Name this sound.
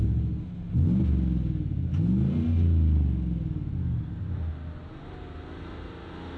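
truck engine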